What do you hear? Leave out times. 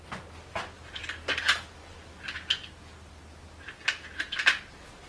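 Irregular light metallic clicks and clinks, a dozen or so, of hand tools and small metal parts being handled while a bike trainer is assembled.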